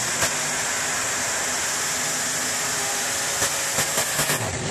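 Wheelstander drag car's engine at full power on its launch, a loud steady rush of noise that starts suddenly, with a few sharp cracks between about three and a half and four and a half seconds in.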